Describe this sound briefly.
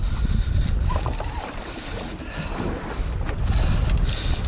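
Wind buffeting the microphone in low, rumbling gusts over the wash of the sea against a boat's hull.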